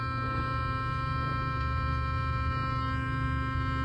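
Burst sonic electric toothbrush running its two-minute cleaning cycle, held in the air rather than in the mouth: a faint, steady buzzing hum.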